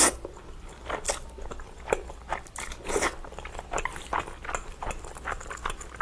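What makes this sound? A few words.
eating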